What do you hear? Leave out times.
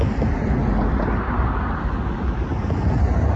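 Road traffic passing: cars and a van drive by one after another, tyre and engine noise swelling and fading with each.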